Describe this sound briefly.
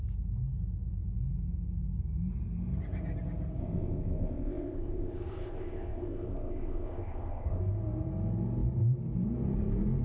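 Ford Mustang's engine idling, heard from inside the cabin, a steady low rumble.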